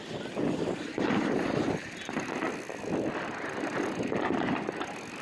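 Bicycle being ridden along a street: a steady rolling noise from the tyres and frame, with wind on the microphone and several sharp clicks, the loudest about half a second in and a cluster around four seconds in.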